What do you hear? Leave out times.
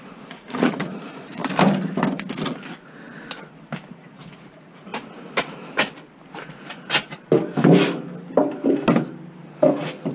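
Scrap electric motors and copper-wound stators being handled and set down on a bench scale: irregular knocks and clinks of metal throughout, with short stretches of muttered talk between.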